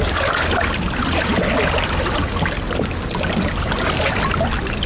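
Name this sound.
water splashing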